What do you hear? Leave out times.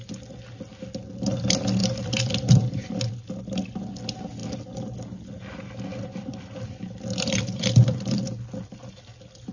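Water poured from a glass measuring cup over a head of lathered hair, splashing and draining into a kitchen sink as the shampoo is rinsed out, with hands rubbing the wet hair.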